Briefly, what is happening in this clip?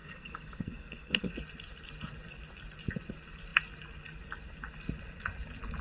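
Underwater ambience over a coral reef: scattered sharp clicks and crackles over a faint, steady low hum.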